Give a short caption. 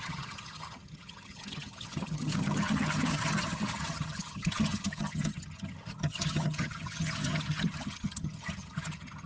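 Water trickling and splashing as a bamboo fish trap is worked in a shallow paddy-field channel.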